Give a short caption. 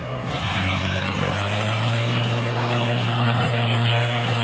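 The small motor of a home-made miniature tractor runs with a steady hum.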